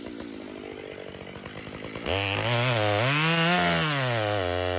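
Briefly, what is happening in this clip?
Two-stroke Makita (Dolmar-built) chainsaw idling.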